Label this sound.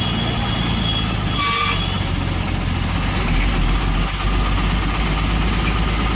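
bus engine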